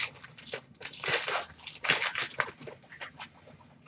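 Foil trading-card pack wrapper crinkling and crackling as it is torn open, in a run of irregular short crackles, with the cards handled as they come out.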